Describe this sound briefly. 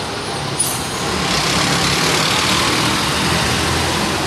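Diesel city buses running at close range.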